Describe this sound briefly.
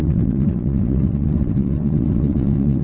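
Boeing 737-800's CFM56-7B turbofan engines at takeoff thrust, heard from inside the cabin over the wing during the takeoff roll: a loud, steady rushing noise, deepest in the low end.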